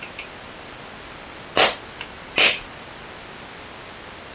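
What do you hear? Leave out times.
Knapping percussion on Rainy Buttes stone: three sharp strikes of a percussion tool against the stone, the last two close together, with a few faint clicks of flakes and tool handling between them.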